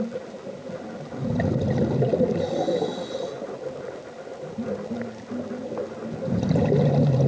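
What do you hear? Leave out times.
Scuba diver breathing underwater through a regulator.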